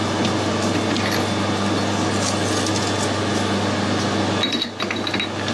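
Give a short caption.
Metal lathe running while a boring bar takes a light finishing cut inside a steel tube.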